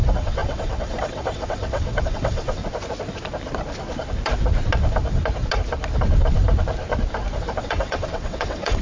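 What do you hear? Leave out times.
Wooden treadle spinning wheel running while alpaca fiber is drafted and spun into yarn, with many sharp, irregular clicks, some coming in quick clusters.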